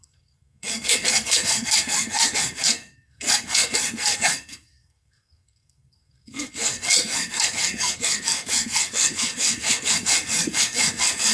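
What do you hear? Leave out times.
Hacksaw blade cutting through the plastic case of a motorcycle battery, in quick back-and-forth strokes. It goes in three bouts.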